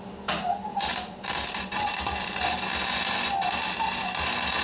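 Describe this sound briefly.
Electric arc welder welding pipe: a run of short bursts of sizzle.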